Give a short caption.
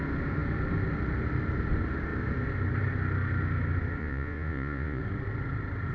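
SYM 250 motorcycle engine running steadily at low speed while the bike rides slowly, with the low hum of the engine holding fairly even throughout.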